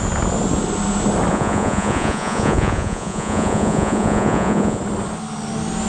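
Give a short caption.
Motors and propellers of a VISUO XS809HW toy quadcopter running with a steady hum and a high whine, heard from a GoPro 4 mounted on the drone, with gusty wind rush on the microphone. The drone is carrying a camera that the owner says is too heavy for it.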